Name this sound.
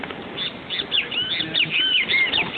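bird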